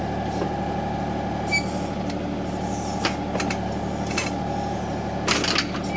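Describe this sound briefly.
John Deere compact tractor's diesel engine running steadily while it powers a 270B backhoe digging around a tree stump, with scattered clunks and knocks from the bucket and linkage working the ground and swinging.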